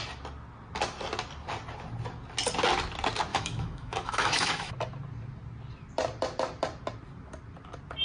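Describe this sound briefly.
Small plastic toy parts being handled: irregular clicks, taps and short scrapes.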